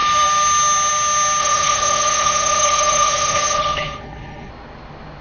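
Small milling machine's spindle running with a steady high whine while an end mill cuts a slot in an ebony handle, then switched off; the sound stops about four seconds in, leaving only a faint low hum.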